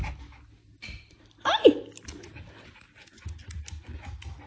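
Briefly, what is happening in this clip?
Small dog's claws clicking and pattering on a hardwood floor as it runs about.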